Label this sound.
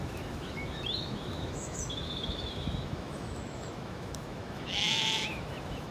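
sheep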